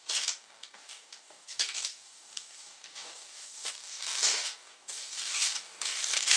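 A knife slitting the packing tape and cardboard flaps of a box in short scraping strokes, then a plastic bag crinkling as it is pulled out of the box. The crinkling is longer and louder in the second half.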